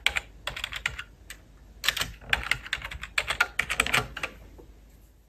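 Typing on a computer keyboard: quick keystrokes in three short bursts, entering a short line of text.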